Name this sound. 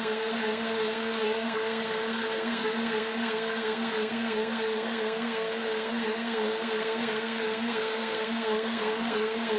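blender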